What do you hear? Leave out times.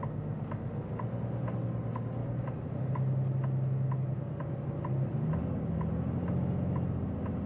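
Kenworth T880 semi truck's diesel engine pulling a heavy lowboy trailer through wet mud, its note rising and falling as the throttle comes on and off.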